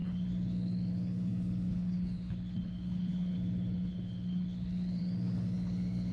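Fishing boat's engine running with a steady low hum. Over it, a fishing reel winds in line with a high whine that rises, dips, holds level, then rises again and holds.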